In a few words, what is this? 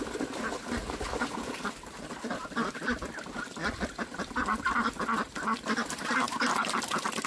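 duck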